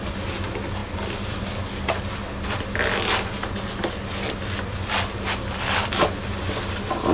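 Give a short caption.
Laces of leather lace-up boots being pulled and tightened through the metal eyelets, with rustling of clothing and a few light clicks and knocks over a steady low hum.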